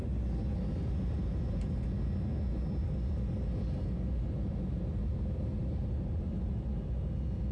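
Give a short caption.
Embraer E170's General Electric CF34-8E turbofans heard from inside the cabin.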